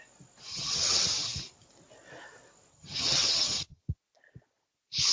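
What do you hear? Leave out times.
A man's deep breaths heard close on a clip-on microphone, paced to a qigong exercise.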